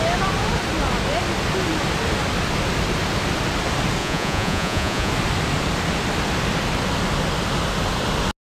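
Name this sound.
waterfall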